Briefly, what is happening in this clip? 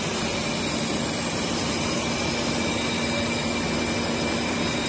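Waldrich Siegen heavy semi-NC lathe turning a large metal cylinder, the tool cutting and throwing off curled chips. Steady, loud machine noise with a constant low hum and a few thin high whines held throughout.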